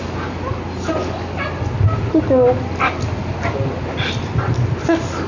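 German Shepherd police dog whimpering faintly in short calls, the clearest about two and a half seconds in, with scattered light clicks and taps.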